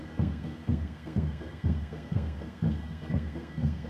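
Footfalls of a large pack of runners in running shoes passing close by on an asphalt road: an irregular series of soft thuds, several a second, over a low hum of moving crowd.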